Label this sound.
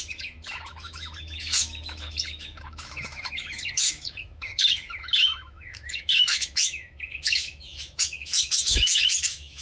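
budgie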